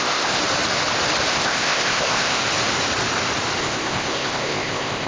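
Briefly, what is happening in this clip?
Rushing water of a mountain stream tumbling over rocks, a steady, dense hiss.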